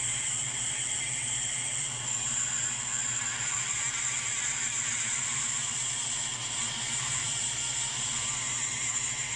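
Foredom flexible-shaft rotary tool running at speed, its mounted abrasive point grinding down the top of a steel bolt head; a steady high-pitched whine over a low hum.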